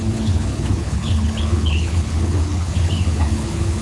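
Several short, high bird chirps in quick succession in the middle, over a steady low hum.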